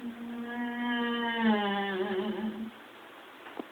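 A woman humming one long held note that slides lower about two seconds in and stops about a second before the end, followed by two faint clicks.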